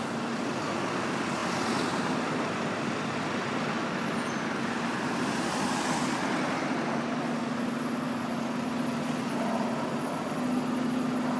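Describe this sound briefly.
Busy road traffic with buses: a steady low engine hum under the noise of passing vehicles, with several hissing swells.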